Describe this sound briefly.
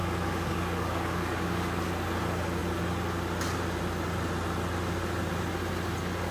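Diesel tractor engines, a Mahindra and a three-cylinder Swaraj 744 FE, running steadily under heavy load while hauling a fully loaded, stuck trolley out of soft ground. The sound fades slowly as they move off.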